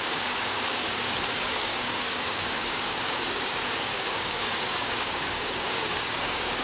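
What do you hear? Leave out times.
Waterfall cascading down rock ledges into a pool: a steady, dense rush of falling and splashing water.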